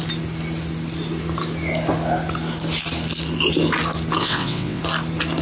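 A person slurping and chewing hot noodle soup, a few short wet mouth sounds starting about halfway through.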